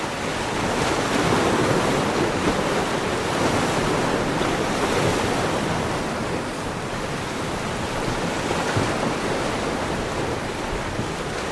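Sea water washing against a pier: a steady wash of small waves, swelling a little a second or so in and then settling.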